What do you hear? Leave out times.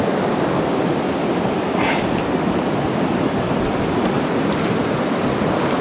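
Steady rush of river water.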